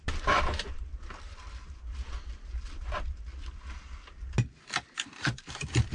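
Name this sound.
hammer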